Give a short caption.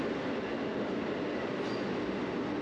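Moving Amtrak passenger train heard from inside the car: a steady rumble and rush of running noise.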